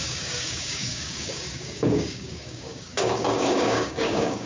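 Water poured from a jug into a steel cooking pot, trailing off; a single knock about two seconds in; then a spoon stirring and scraping in the steel pot of curry.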